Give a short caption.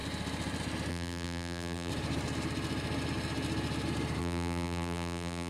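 Small engine running steadily at an even speed, the power unit of a small bitumen sprayer.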